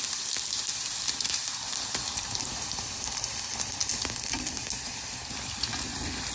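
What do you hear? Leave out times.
Food sizzling in hot fat in a pan: a steady crackle of many small pops.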